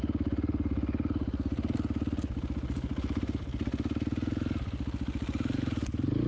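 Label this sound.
motorcycle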